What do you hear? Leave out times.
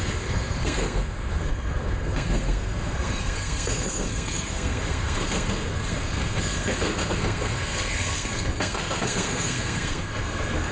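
Double-stack intermodal well cars rolling past at close range: a steady, loud rumble of steel wheels on rail with frequent clicks as the wheels pass over the track.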